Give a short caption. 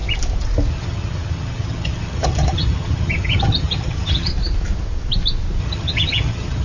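Baby chicks and other young poultry peeping in short, high chirps dotted throughout.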